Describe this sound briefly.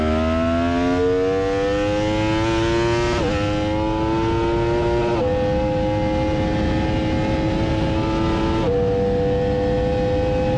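Sport bike engine heard from onboard at speed.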